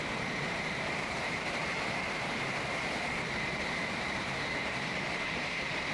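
Shinkansen high-speed train passing through a station at speed: a loud, steady rush of air and rail noise with a high whine running through it.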